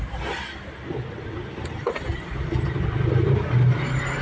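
A low rumble of a vehicle, strongest in the second half, with one sharp click about two seconds in.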